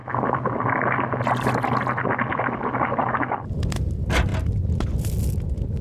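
A dense, gritty crackling noise for about three seconds, then, about three and a half seconds in, the crackle and sharp pops of a charcoal grill fire over a low rumble.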